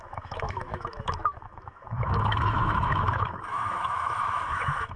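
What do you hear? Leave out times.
Scuba diver breathing underwater through a regulator.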